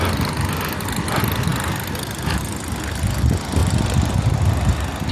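Low, uneven rumble of an engine running steadily, over a steady outdoor noise.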